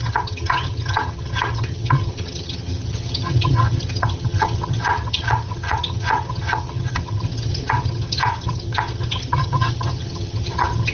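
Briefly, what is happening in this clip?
Kitchen knife slicing kencur (aromatic ginger) leaf stalks on a cutting board.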